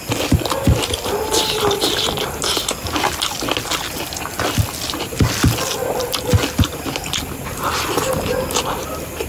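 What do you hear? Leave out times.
A person chewing mouthfuls of chicken curry and rice eaten by hand.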